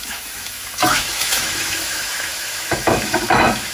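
Raw bone-in mutton pieces dropped into hot oil with garlic, ginger and cumin in a metal karahi: sizzling starts suddenly about a second in, with two louder surges near the end as more pieces land in the oil.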